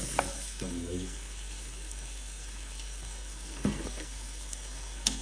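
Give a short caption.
Chicken and beef sizzling steadily on an electric tabletop grill plate, with a few sharp clicks of metal tongs and chopsticks.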